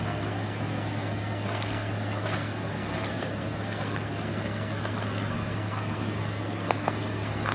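A steady low mechanical hum with a faint high, thin whine held over it, and a few light clicks near the end.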